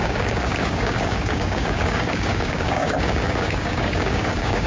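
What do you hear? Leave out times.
Steady rain falling, an even hiss.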